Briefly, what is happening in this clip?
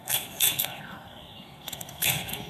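Kitchen knife slicing through a raw carrot. Each cut ends in a sharp tap of the blade on the cutting surface.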